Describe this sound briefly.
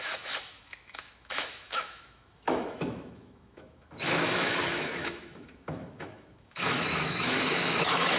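Cordless drill boring out spot welds in a generator's sheet-metal recoil-starter housing, enlarging the holes around the welds so the plate will come free.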